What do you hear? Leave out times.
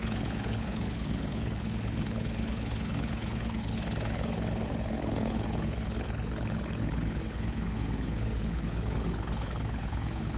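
Bell 412EPi helicopter running at flight power: the four-blade main rotor beats over a steady turbine whine as it lifts off the ground into a low hover.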